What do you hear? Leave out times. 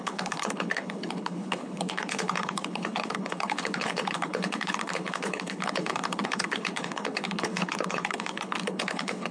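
Steady typing on an Epomaker TH96 mechanical keyboard with Epomaker Flamingo switches and a silicone-dampened case and plate: a continuous stream of fast keystroke clacks.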